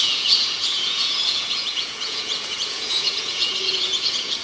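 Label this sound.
natural ambience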